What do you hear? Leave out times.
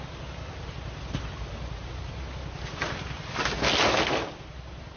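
Outdoor ambience.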